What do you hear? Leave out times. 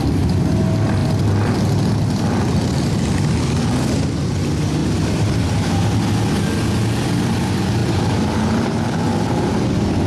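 Motorcycle engines running as a stream of motorcycles rides past in slow street traffic, with car engines mixed in: a steady, loud engine rumble throughout.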